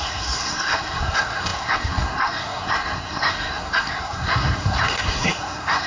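A goose honking repeatedly, about two short calls a second, then stopping. A single sharp click comes near the end.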